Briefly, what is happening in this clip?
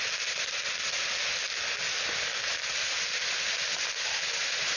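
Bacon and onion sizzling in a hot cast-iron Dutch oven over a wood fire: a steady frying hiss with scattered small crackles.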